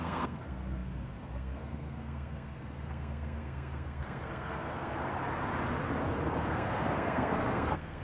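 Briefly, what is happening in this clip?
Outdoor ambience in several short spliced segments, mostly a steady low rumble with road traffic.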